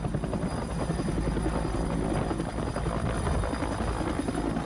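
Bell UH-1 Huey military helicopter flying low just above the ground, its two-bladed main rotor beating in a fast, even rhythm over the engine noise.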